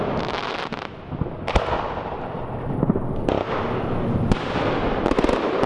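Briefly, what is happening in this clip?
Large professional fireworks display.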